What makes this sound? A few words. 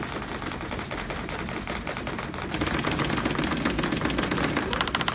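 pen tapping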